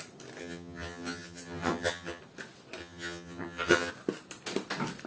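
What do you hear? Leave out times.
Irregular sharp clicks, taps and knocks of hard plastic and metal as a ThinkPad W540 laptop is shut, turned over and its open RAM bay worked on by hand, with memory modules being handled.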